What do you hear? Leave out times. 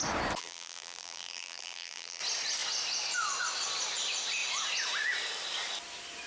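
Wild natural ambience: a steady hiss with a bird or insect repeating short high chirps.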